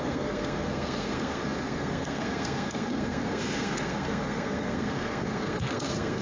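Steady machine hum in a workshop, with a few light metallic clicks and taps as the jaws and knurled screws of a rotary chuck attachment are handled, about three and a half seconds in and again around five and a half seconds in.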